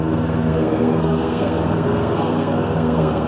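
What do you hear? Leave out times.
Husqvarna LC 153S lawn mower with a Briggs & Stratton 675EX single-cylinder engine, running steadily while cutting short young grass.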